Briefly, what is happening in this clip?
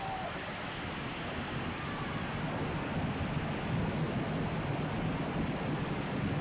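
Steady rushing of churned water, with an engine running underneath, from a homemade ATV-driven paddle boat under way.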